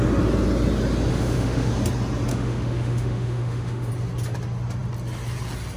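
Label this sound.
cabinet lid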